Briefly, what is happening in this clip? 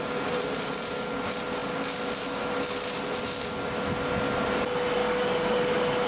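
Steady workshop machine noise, a hiss carrying a constant hum tone.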